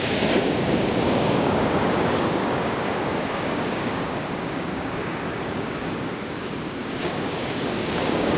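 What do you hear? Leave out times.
Ocean surf breaking and washing up the beach, with wind buffeting the microphone.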